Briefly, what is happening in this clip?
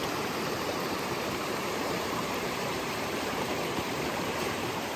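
Shallow rocky mountain stream rushing over stones and riffles in a steady, even wash of water.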